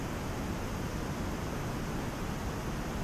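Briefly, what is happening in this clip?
Steady pink noise used as a headphone frequency-response test.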